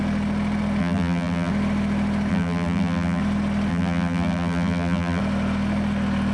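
Kubota compact tractor's diesel engine running at a steady, unchanging pitch while the tractor drives along.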